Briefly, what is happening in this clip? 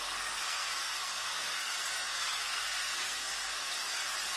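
Reading & Northern 425's 4-6-2 Pacific steam locomotive hissing steam.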